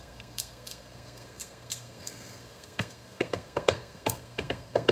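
Light, irregular clicks and taps, a few scattered at first and then coming quickly over the second half, over a faint steady hum.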